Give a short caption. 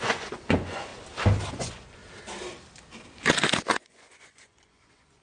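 Scraping and rustling as a person crawls under a vehicle on a concrete floor and moves the camera, in a series of loud, uneven bursts.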